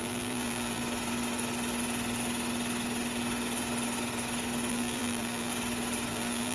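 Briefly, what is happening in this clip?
Steady mechanical hum with one strong low tone over a constant hiss, from film transfer equipment running; the 16mm game film has no sound of its own.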